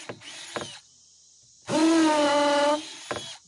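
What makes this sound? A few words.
drill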